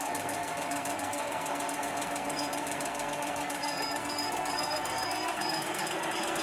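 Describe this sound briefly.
Wheel-balancing machine spinning a Giant SLR0 carbon road wheel to check its dynamic balance.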